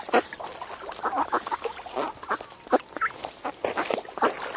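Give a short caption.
Ducks quacking: many short, irregular calls overlapping one another, some louder than the rest.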